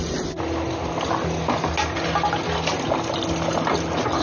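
Kitchen tap running into a stainless steel sink as large portobello mushrooms are rinsed by gloved hands, with a few sharp knocks and splashes as things are handled in the sink.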